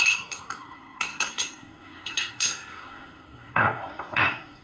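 Metal spoon clinking and tapping against a glass bowl and a plate while ingredients are spooned in: several light clinks with a short ring, then two louder knocks near the end.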